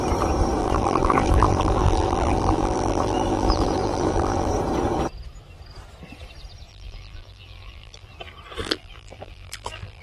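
Hot coffee pouring in a steady stream from a stainless steel percolator into an enamel camp mug, cutting off about five seconds in. After that, only faint bird chirps and a few small clicks are left.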